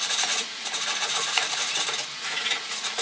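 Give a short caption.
Sandpaper scraped rapidly by hand over the rusty sheet-steel edge of a washing machine cabinet, a continuous rasping, with a steady motor-like hum underneath.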